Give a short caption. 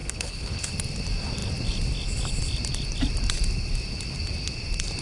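Night insect chorus of crickets: steady high trilling with a rapid pulsed chirp in between, over a low rumble and a few faint clicks.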